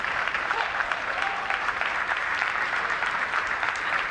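Spectators in a large hall applauding, a dense, steady clapping, with one sharper knock just before the end.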